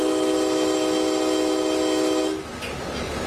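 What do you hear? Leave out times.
Moving Coaster diesel locomotive heard from the cab: a steady loud rushing noise over a low engine drone.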